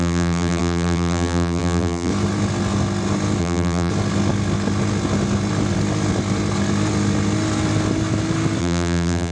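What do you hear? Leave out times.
Vehicle engine running steadily while under way, heard from aboard.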